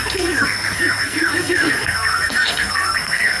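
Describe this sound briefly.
Birds chirping: a fast run of short whistled notes sliding up and down, with a steady high whine behind them. A few sharp metallic clicks come from a spatula against the wok.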